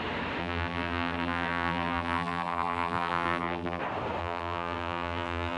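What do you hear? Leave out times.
Finnair Embraer 190's twin turbofan engines at takeoff power through the takeoff roll on a wet runway: steady jet noise.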